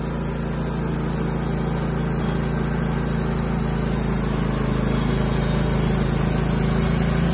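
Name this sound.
sawmill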